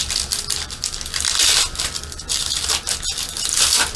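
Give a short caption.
Foil trading-card pack being torn open.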